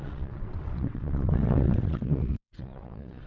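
Wind buffeting the microphone over open bay water, a low rumbling noise that swells loudest about one and a half seconds in. It breaks off abruptly near the end, followed by softer wind and water noise.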